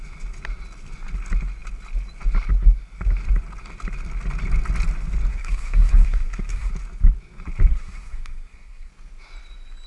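Devinci Wilson downhill mountain bike ridden fast down a dirt trail: tyres rumbling over the ground, with frequent knocks and rattles from the bike over bumps. It quietens near the end as the bike rolls slowly onto gravel.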